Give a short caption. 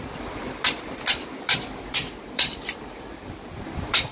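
Hammer striking a thin plugging chisel to rake old mortar out of brick joints by hand: sharp metallic strikes in irregular runs, often several in quick succession, with short pauses between.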